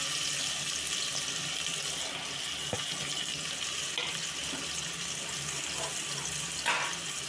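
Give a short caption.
Sliced onions sizzling steadily in hot oil in an aluminium pressure cooker.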